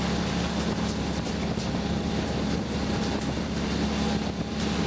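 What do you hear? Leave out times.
Fishing boat's engine running steadily: a constant low drone with a faint steady whine above it and a few light knocks.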